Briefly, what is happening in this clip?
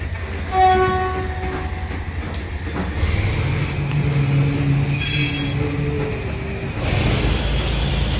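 Passenger train on the Death Railway running with a steady low rumble.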